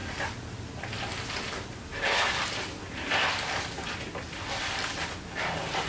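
Hands kneading a wet meatloaf mix of ground venison, egg, oats and chopped vegetables in a plastic bowl: soft squelching and squishing, with two louder squishes a little after two seconds in and again about a second later.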